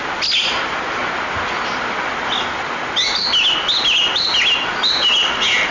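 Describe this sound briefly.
Javan myna (jalak kebo) calling.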